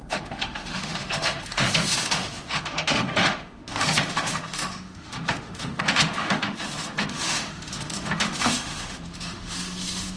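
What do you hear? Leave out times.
Steel load-securement chain clinking and clanking as it is handled and dragged across a stack of steel plates, in many irregular metallic strikes.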